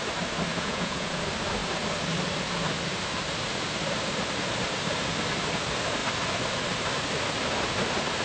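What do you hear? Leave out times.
Steady rush of a waterfall, an even wash of falling water with no change in level.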